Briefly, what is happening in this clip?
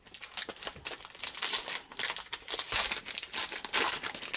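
Foil trading-card pack being torn open and crinkled by hand.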